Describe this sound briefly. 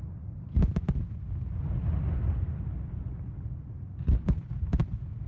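Aerial fireworks shells bursting in quick clusters of sharp bangs.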